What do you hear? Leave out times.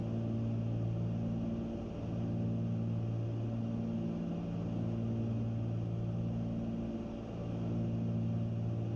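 Cessna 310's two piston engines and propellers droning steadily at cruise power.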